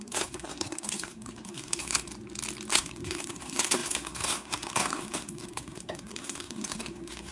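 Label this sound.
card pack wrapper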